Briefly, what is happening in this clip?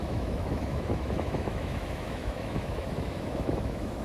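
Ocean surf breaking and washing up on a sandy beach, a steady rush of waves, with wind buffeting the microphone.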